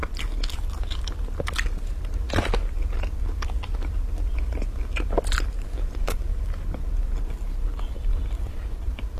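Close-miked mouth sounds of a person eating a soft pastry: chewing with irregular small clicks and crackles, a few sharper ones about two and a half seconds in and again around four and a half to six and a half seconds in.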